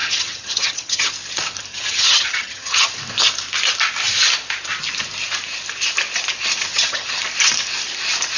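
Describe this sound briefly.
A silicone spatula stirring thick brownie batter in a plastic bowl: eggs being mixed in with quick, irregular scraping and clicking strokes.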